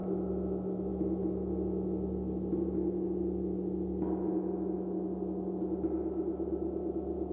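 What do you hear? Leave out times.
Gong played continuously.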